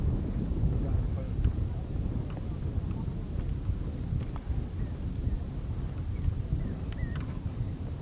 Quilotoa Volcano, Ecuador - Caiaque na cratera do Quilotoa - Kayak in the crater of Quilotoa
Volta de caiaque na cratera do Vulcão Quilotoa, Equador.
Kayak back in the crater of Quilotoa Volcano, Ecuador.
Gravador Tascam DR-05.
Tascam recorder DR-05.
11 April 2019, ~13:00